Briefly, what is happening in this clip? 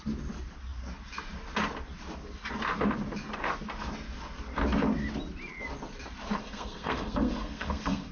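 Irregular scraping, rustling and knocking of packed spruce sawdust being cleared by gloved hand out of a bandsaw sawmill's blade housing into a plastic bucket. The housing has clogged because the dust bucket was not emptied in time. Birds chirp faintly now and then.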